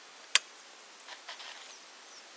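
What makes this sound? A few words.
outdoor ambience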